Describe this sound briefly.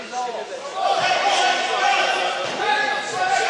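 Indoor hockey play in a large, echoing sports hall: players' voices calling out over the game.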